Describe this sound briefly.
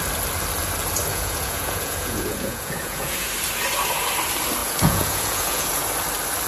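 Spiced masala sauce sizzling and simmering in a frying pan as fried quails are laid into it. A few short knocks sound over the steady sizzle.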